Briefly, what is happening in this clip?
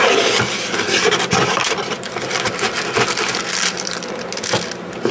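Cardboard box and plastic packaging being handled and opened: irregular crinkling, rustling and tearing, with scattered sharp clicks and knocks.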